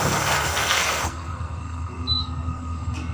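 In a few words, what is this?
compressed air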